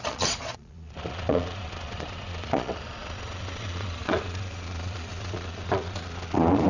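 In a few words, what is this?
woodworking hand tool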